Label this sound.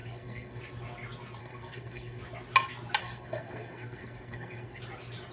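spoon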